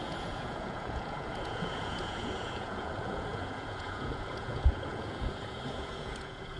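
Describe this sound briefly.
Underwater sound picked up by a camera in its waterproof housing.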